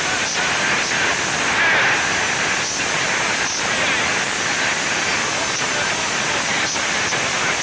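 Football stadium crowd noise from a match broadcast, loud and steady, with a voice faintly in it.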